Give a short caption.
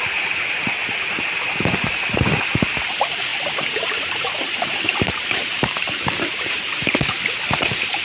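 Water running in a small earthen irrigation channel that feeds a paddy field, a steady trickling rush, with irregular clicks and light knocks scattered through it.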